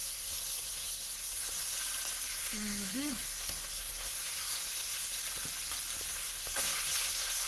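Seasoned chicken pieces sizzling in hot oil in a pot, a steady frying hiss. A few knocks come as more pieces go into the pot, the loudest near the end, after which the sizzle is louder.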